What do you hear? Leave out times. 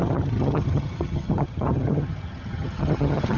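Wind buffeting the microphone of a moving motorbike, over the rumble of the ride on a rough mountain road.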